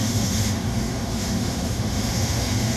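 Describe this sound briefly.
Chicken and pineapple with its juice sizzling in a skillet while being stirred with a spatula, over a steady low hum.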